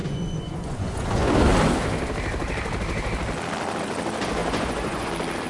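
Heavy vehicle-like low rumble that swells into a loud whoosh about one and a half seconds in, then eases and runs on steadily.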